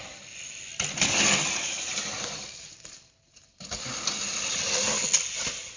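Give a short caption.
A BMX bike riding dirt jumps: its tyres rolling on packed dirt and the bike taking off and landing. The rough noise jumps up suddenly a few times.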